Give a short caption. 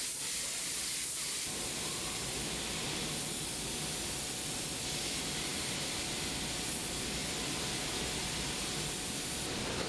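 Steady hissing noise of car-factory machinery, including robotic paint atomizers spraying in the paint shop. It shifts abruptly in tone several times, with a faint steady whine in places.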